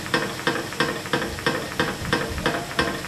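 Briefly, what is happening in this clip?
MM-5 coffee-cup Stirling engine running on a mug of boiling water.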